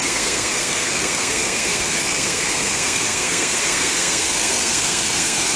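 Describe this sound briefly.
Mountain waterfall pouring down over rock: a steady, even rush of water with no change in level.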